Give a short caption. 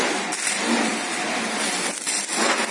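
Electric arc welding on steel plate: the arc crackles and sputters steadily, with a few sharp knocks among it.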